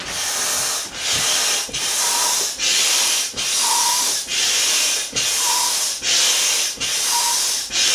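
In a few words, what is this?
hand pump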